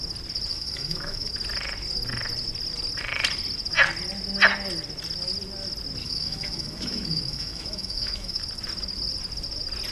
Tafraout, Riverside, Frog and insects
Africa, Morocco, frog, insects, night